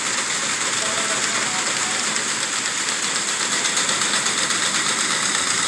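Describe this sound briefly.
Computerized glove knitting machine running: the carriage shuttles across the needle bed as it knits a glove, making a dense, steady, fast clatter of needles and cams.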